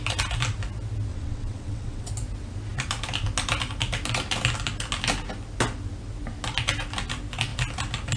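Typing on a computer keyboard: quick runs of keystrokes, with a pause of about two seconds near the start.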